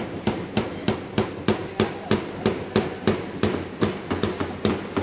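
Hammer blows nailing onto a wooden wiring board: quick, irregular sharp knocks, about three a second.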